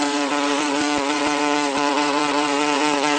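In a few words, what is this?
wasp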